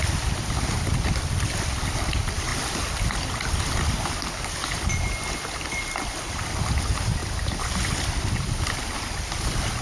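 Wind buffeting the microphone with a gusty rumble, over an even hiss of small waves on the lake, with scattered faint ticks. About five seconds in, a faint high steady tone sounds for about a second.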